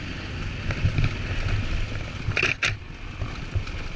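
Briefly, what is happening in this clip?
Enduro dirt bike engine running and revving on a rocky trail, with stones clattering under the wheels.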